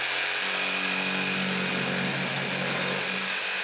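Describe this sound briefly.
Electric jigsaw running steadily while cutting a length of metal electrical conduit.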